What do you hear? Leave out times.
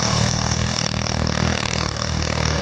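Home-built go-kart's small engine running as it is driven around, its speed rising and falling.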